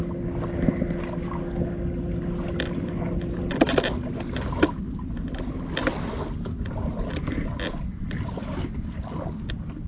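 A small boat moving slowly on calm water, with a low steady hum, light water and wind noise, and a few soft knocks near the middle.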